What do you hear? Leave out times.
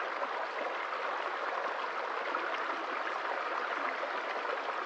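Shallow rocky stream running over stones through a small riffle: a steady, even rush of water.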